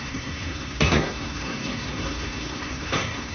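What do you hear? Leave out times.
Meat and vegetables sizzling in a nonstick frying pan, a steady hiss over a low hum.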